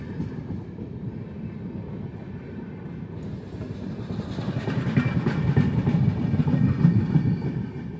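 Passenger coaches of an express train passing at speed: a steady rumble of wheels on rail with clicks as the wheels cross rail joints. It swells about halfway through and fades near the end as the tail of the train draws away.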